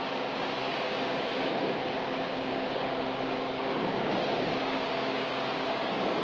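Steady drone and hiss of a single-engine propeller plane's engine and propeller, heard in the cabin during the climb after takeoff, with power and propeller pulled back to a climb setting.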